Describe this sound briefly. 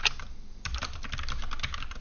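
Typing on a computer keyboard.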